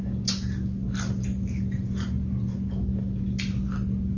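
Chewing Doritos tortilla chips: about seven short, irregular crisp crunches, over a steady low hum.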